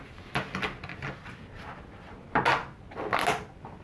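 Short rustling and scraping handling noises: a few soft ones in the first second, then two louder ones in the second half.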